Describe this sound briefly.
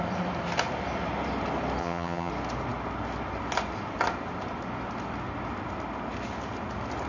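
Black plastic bag wrapping being handled and pulled open by hand.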